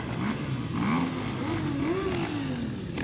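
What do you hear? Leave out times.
A group of motorcycles and dirt bikes running together, several engines idling and revving at once so that their notes rise and fall over each other.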